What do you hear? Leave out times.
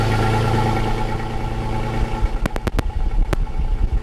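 2022 Toyota Tacoma's engine idling through its stock exhaust just after a start, heard close to the tailpipe.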